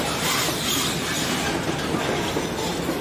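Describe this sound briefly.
Passenger cars of a diesel-hauled train rolling along, wheels clicking over the rail joints.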